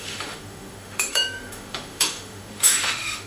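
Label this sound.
cutlery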